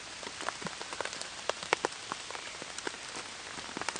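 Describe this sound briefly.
Steady rain with many individual drops pattering sharply, likely on the tarp and leaves.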